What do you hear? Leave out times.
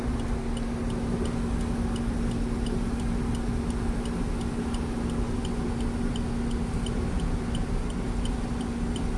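Car cabin noise at steady highway speed: a steady engine drone over low road rumble, with a light, evenly spaced ticking.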